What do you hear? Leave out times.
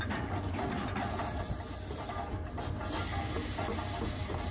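Forging press hot-forging a steel clutch-gear blank, with a steady, loud mechanical din and a hiss. Stretches of rapid, even clatter come through it.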